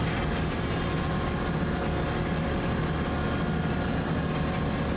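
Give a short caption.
Large hydraulic dumper platform tilting up, its hydraulic cylinders extending: a loud, steady machinery hum with short high metallic squeaks coming and going.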